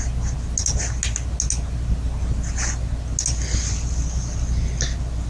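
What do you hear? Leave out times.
A few sharp clicks of a computer mouse and keyboard, some in quick pairs, over a faint steady low hum.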